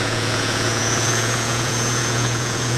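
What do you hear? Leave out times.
Farm stock diesel pulling tractor running at full throttle under the load of a pull, with a steady deep drone and a high whine that climbs in pitch.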